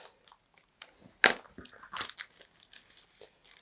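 A clear plastic parts bag crinkling and crackling as it is pulled open by hand, in scattered small crackles, the loudest about one and a half seconds in.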